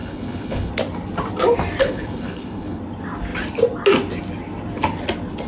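Scattered faint clicks and knocks of a plastic water bottle being handled as a girl drinks a mouthful from it, with a short rustle at the start and a sharper click about four seconds in.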